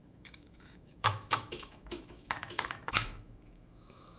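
Steamed blue crab shell being broken apart and picked at while eating: a run of sharp clicks and cracks, loudest a little after one second and again about three seconds in, then quiet near the end.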